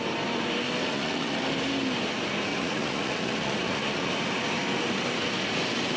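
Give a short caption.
Car engine and road noise heard from inside the cabin while driving.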